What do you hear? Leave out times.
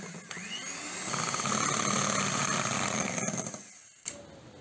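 Electric hand mixer whisking cake batter in a glass bowl.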